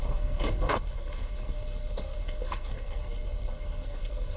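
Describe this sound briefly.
Youtiao dough sticks deep-frying in hot oil in an electric deep fryer: a steady sizzle with small crackles. Now and then wooden chopsticks click sharply against the fryer as the sticks are turned. A faint steady hum runs underneath.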